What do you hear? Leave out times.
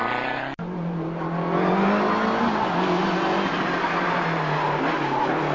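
Lancia Delta Integrale Group A rally cars, each with a turbocharged four-cylinder engine, revving hard and rising and falling in pitch through gear changes. Several cars are heard one after another, with abrupt breaks between them.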